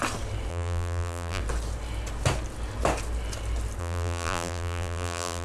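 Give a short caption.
A metal spoon stirring thick frying batter in a stainless steel bowl: irregular clinks and scrapes of the spoon against the bowl.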